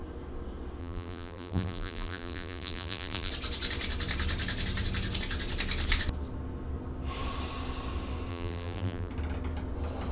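Hands rubbing briskly together in quick, even strokes, which stop suddenly; a moment later a softer rubbing hiss of hands over the face.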